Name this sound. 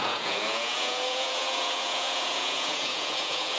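blender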